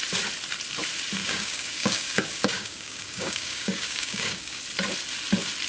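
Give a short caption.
Egg-coated cold rice sizzling in a hot oiled non-stick wok on high heat while it is stir-fried.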